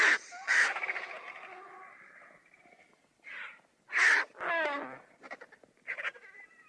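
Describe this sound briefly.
Griffon vultures calling with harsh, rasping cries and hisses in a series of short calls.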